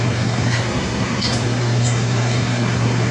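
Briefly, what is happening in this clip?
Irregular light clicks and taps against ceramic plates as raw chicken is pressed and turned in flour and breadcrumbs by hand, over a steady low hum.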